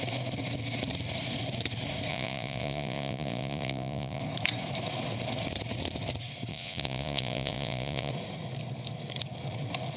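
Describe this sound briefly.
Steady traffic and road noise heard from a moving bicycle, with motor vehicle engines running nearby.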